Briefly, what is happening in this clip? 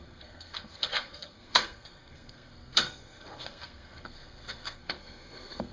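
A scoped rifle being handled: scattered clicks and knocks.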